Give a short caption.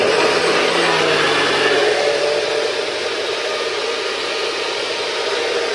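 Countertop blender running at full speed, blending a berry smoothie, with a steady motor note under the whir of the blades.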